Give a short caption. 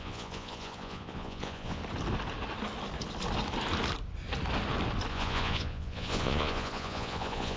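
Wind rumbling on the camera microphone over the hiss and crunch of mountain bike tyres rolling fast down a dirt trail, steady and loud with a few brief drops.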